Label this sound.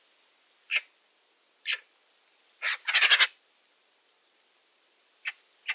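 magpie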